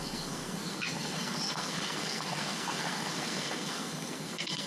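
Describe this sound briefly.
Birds calling around a lake: scattered high chirps over a faint outdoor hush.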